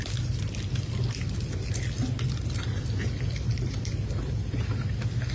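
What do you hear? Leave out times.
Scattered, irregular small crackles and clicks of plastic and foil as prefilled communion cups are opened and handled, over a steady low hum.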